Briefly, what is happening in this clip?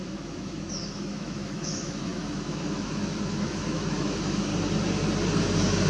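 A motor vehicle's engine running with a steady low hum that grows steadily louder, as if approaching.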